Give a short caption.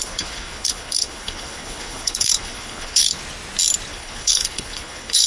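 Hand socket ratchet clicking as it is swung back and forth to loosen the hold-down nut of a coil-on-plug ignition coil.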